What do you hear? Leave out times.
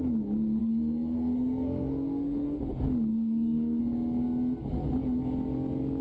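Rally car's engine under hard acceleration, heard from inside the cabin.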